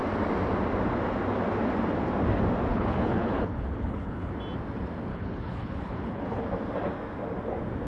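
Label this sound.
factory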